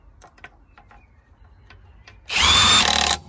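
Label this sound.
impact wrench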